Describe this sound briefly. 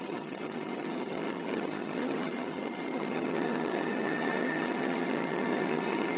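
Helicopter's turbine engines and rotor running, heard from inside the cabin while it lands.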